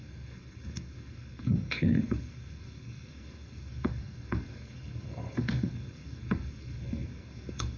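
Scattered, irregular sharp clicks from a computer mouse and keyboard being operated, with a couple of duller knocks about two seconds in.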